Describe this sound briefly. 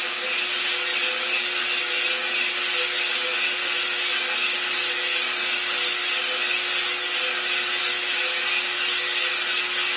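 Iroaster 600 coffee roaster running: its motor and fan give a steady hum and whir while green coffee beans tumble in the drum, early in the roast.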